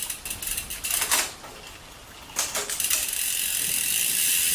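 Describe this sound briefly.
Bicycle drivetrain turned by hand on a work stand: the chain running over the chainrings and cassette, with the rear hub's freewheel ratcheting in a fast, steady buzz. It runs in two long spells.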